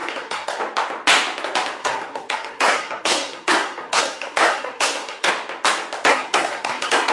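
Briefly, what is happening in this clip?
Flamenco zapateado: flamenco shoes striking the floor in footwork.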